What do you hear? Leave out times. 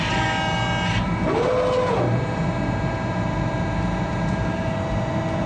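Servo-driven backgauge of a CNC hydraulic press brake traversing on its ball screw.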